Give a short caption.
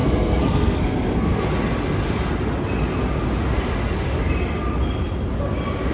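New York City Subway 6 train running through the tight curve of the City Hall loop.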